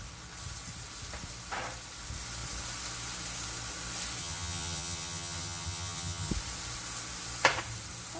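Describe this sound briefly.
Sliced carrots, onion and bell pepper sizzling steadily as they are sautéed in a nonstick frying pan, with intermittent clacks and scrapes of a metal spoon stirring against the pan.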